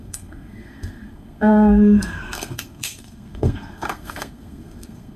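A woman's short hummed note, then a run of sharp clicks and taps as Stampin' Blends alcohol-marker caps are pulled off and snapped back on and the markers are put down on the table.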